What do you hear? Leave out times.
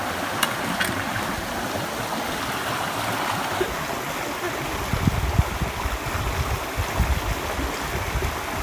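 Muddy stream rushing over rocks in small rapids: a steady rush of water.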